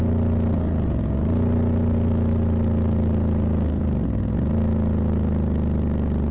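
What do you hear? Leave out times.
Triumph Scrambler 1200 XC's parallel-twin engine running at expressway speed, heard from the rider's seat.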